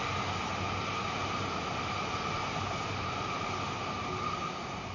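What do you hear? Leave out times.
Electric trains running past on the tracks, a continuous rumble of wheels on rail.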